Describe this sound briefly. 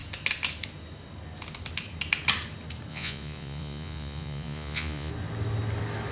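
A soaked, grooved white stick being scraped with a small tool.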